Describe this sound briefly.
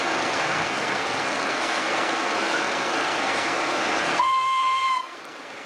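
Belt-driven vintage farm machinery running, its flat drive belts and pulleys turning with a steady noise.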